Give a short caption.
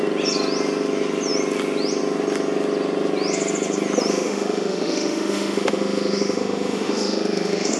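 Birds calling outdoors with many short, repeated rising chirps, over a steady low hum.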